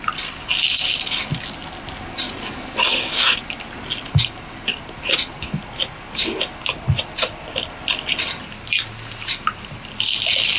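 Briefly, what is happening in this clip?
Close-miked wet mouth sounds from puckered lips: a steady scatter of small lip smacks and clicks.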